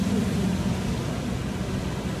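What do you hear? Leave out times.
Automatic pail filling machine running while liquid is dispensed into plastic pails: steady machine noise.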